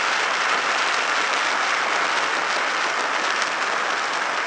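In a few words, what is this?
wind noise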